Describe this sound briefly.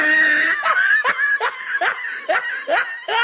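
A person laughing hard: one long held note.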